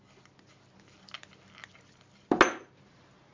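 Steel steering-box parts knocking together: a few faint light clicks, then one sharp metallic clank with a brief ringing about two and a half seconds in.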